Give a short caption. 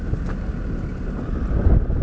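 Open-sided safari vehicle driving over grassland: a steady low rumble from engine and chassis, with wind buffeting the microphone.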